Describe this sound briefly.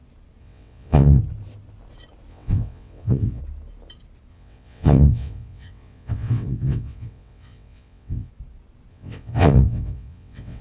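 A heavy meat cleaver, a restored antique hog splitter, chopping a purple-top turnip on a metal tray.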